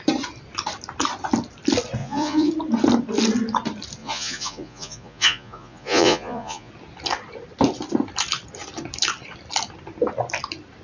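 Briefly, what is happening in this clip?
A person eating rice and curry by hand: fingers squishing and mixing rice on a metal plate, and wet chewing and lip smacking. The sound comes as a dense run of short clicks and smacks.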